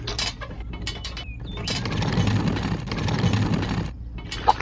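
Light clicks and clacks of a small plastic toy cement mixer and toy wheelbarrow being handled. From about one and a half seconds in comes a rough scraping, sliding noise lasting about two seconds as wet mortar is tipped out of the wheelbarrow.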